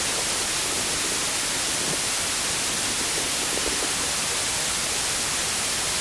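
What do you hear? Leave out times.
Steady white-noise static hiss filling the whole range.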